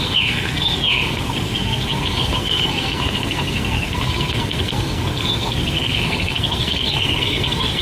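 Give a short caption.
Birds chirping and trilling in a continuous chorus.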